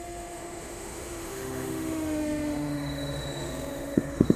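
Radio-controlled model airplane's motor running steadily as it flies past, its pitch falling as it goes by about two seconds in. A quick series of loud thumps near the end.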